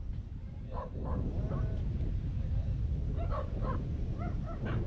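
Steady low rumble of wind buffeting the microphone in a thunderstorm, with short high yelps from an animal in small groups, about a second in and again in the second half.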